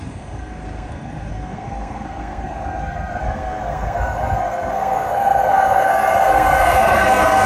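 A train approaching, growing steadily louder, with a steady whine over a low rumble.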